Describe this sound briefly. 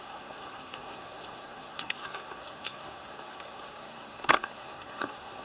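Underwater sound over a shallow coral reef.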